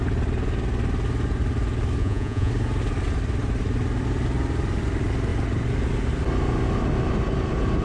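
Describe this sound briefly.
Yamaha Kodiak ATV engine running steadily under way.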